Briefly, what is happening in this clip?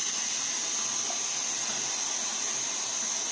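Cordless handheld vacuum cleaner running steadily with a high whine as it sucks up dust and grit.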